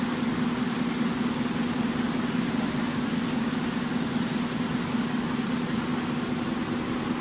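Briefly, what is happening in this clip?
Champion Machinery paper-bag rope braiding machine running at speed, its bobbin carriers circling the braiding head.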